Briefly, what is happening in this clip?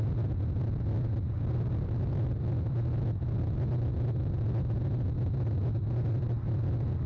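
Steady, loud low rumble of wind buffeting an outdoor webcam's microphone in stormy weather.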